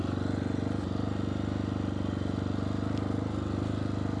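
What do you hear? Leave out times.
1994 Honda XR650L's air-cooled single-cylinder four-stroke engine pulling away and running under way as the bike is ridden.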